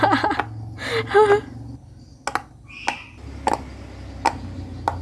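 Rainbow silicone pop-it fidget toy being pressed with the fingers, its bubbles popping in sharp single clicks, about five of them spaced well under a second apart in the second half.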